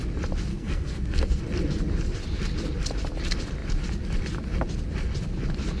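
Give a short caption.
Footsteps walking along a dirt path scattered with dry leaves.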